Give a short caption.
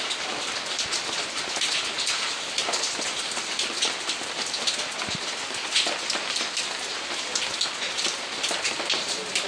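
Rain falling: a steady hiss dotted with many sharp individual drop hits close by.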